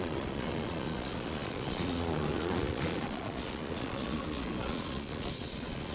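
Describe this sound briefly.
Freight train cars (covered hoppers, tank and box cars) rolling past close by: a steady rumble with wheels clicking over the rail joints.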